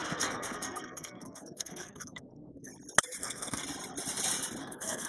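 Fence wire being handled and worked with pliers: metal scraping and clinking, with a sharp click at the start and a louder one about three seconds in.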